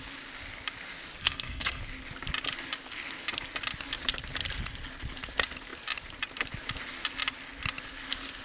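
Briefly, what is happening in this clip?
Mountain bike ridden fast over a dirt singletrack: a steady run of irregular rattles and clicks from the bike jolting over bumps, over the rumble of the tyres on the dirt.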